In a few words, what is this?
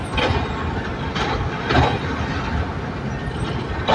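freight train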